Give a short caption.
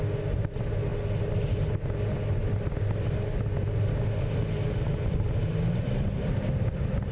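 Sea-Doo GTX 260 iS Limited personal watercraft running at speed, its supercharged Rotax three-cylinder engine and jet drive making a steady, loud drone over the rush of water.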